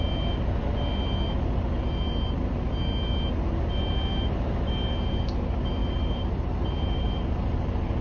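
A bus reversing alarm beeping steadily, about one and a half beeps a second, then stopping about seven seconds in. Under it runs the low, steady rumble of idling bus engines.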